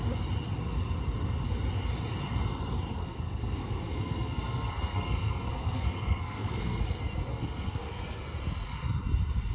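Rear-engined jet airliner's turbofan engines running at taxi power: a steady whine with several held high tones over a low rumble. Wind gusts buffet the microphone near the end.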